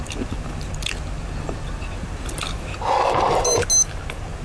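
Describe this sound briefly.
Close-miked crunching and chewing of Oreo chocolate sandwich cookies.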